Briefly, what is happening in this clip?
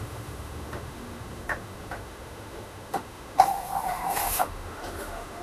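Epson L120 inkjet printer mechanism clicking several times.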